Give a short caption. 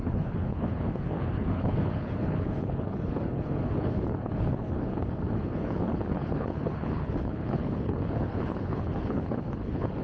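Steady wind rush on the microphone of a moving motorcycle, mixed with the rumble of the ride and the surrounding city traffic, with a few brief knocks along the way.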